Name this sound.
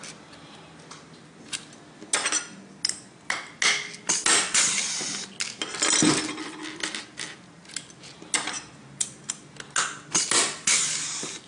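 rivet tool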